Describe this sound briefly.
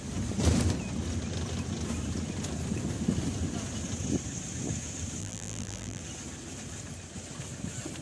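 A vehicle driving on a rough dirt track: a steady engine and tyre rumble with a few knocks from bumps.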